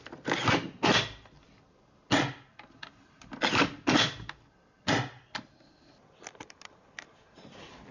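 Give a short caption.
Handling noise from a Galaxy G31D airsoft sniper rifle replica: its parts knock and slide against each other in a series of short clacks and scrapes, about seven in all, with quiet gaps between them.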